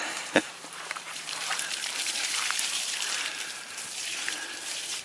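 Garden hose spraying water over a dog, rinsing its wet coat, as a steady hiss. A single sharp click about half a second in.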